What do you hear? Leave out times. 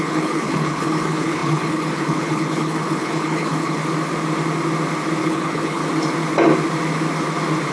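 Steady mechanical hum of a kitchen appliance or fan running.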